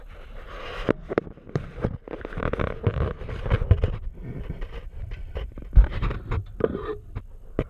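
Handling noise: irregular scraping, rustling and clicking as the recording phone is rubbed and knocked against the engine parts it is being moved among. No engine is running.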